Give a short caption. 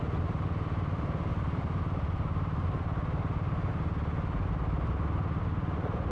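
A vehicle's engine idling steadily close by, a low pulsing rumble that holds even throughout.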